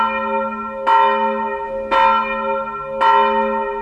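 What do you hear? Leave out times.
A single church bell, bell 2 of the tower, tuned to A-sharp (Ais1), ringing alone in steady, evenly spaced strokes. Its low hum and partials sound on between the strikes.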